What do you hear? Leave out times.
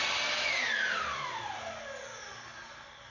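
Electric miter saw running at full speed through a cut in wood.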